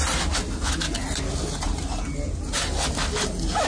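Knife cutting through watermelon rind and flesh, giving a handful of separate crisp clicks and cracks, the sharpest about a second in and another cluster near the end.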